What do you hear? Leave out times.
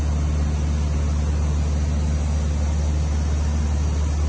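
Cessna 152's four-cylinder Lycoming engine and propeller droning steadily in cruise, heard inside the cabin.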